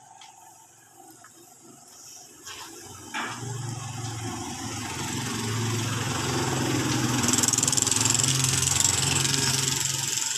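Stick (arc) welding on a steel gate frame: a crackling, hissing arc over a steady low hum. It starts about three and a half seconds in and grows louder toward the end.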